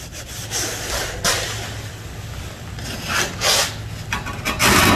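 Soft handling and rubbing of a hand-held wooden gypsum board planer against the board, then near the end the planer's blade starts scraping along the gypsum board's edge in a loud, even rasp, shaving it down on the thick-cut side.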